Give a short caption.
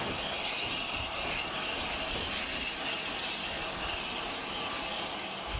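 LSWR Urie S15 4-6-0 steam locomotive No. 506 running light engine past at low speed: the wheels clatter over the rail joints with some squeal, and steam hisses.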